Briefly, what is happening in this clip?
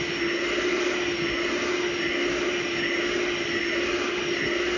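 Hoover OnePwr Spotless Go cordless portable carpet and upholstery cleaner running steadily, its suction motor holding one even hum while it works a carpet stain.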